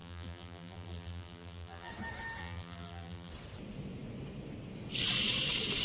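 Raw rice poured from a small clay pot into water in a large clay pot, making a loud rushing splash for about a second and a half near the end. Before it there is a steady high drone with a few faint chicken calls.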